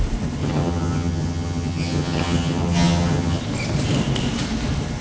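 Room noise picked up by a podium microphone in a meeting chamber: a low rumble with scattered rustles and soft bumps, and a louder bump about two and a half seconds in.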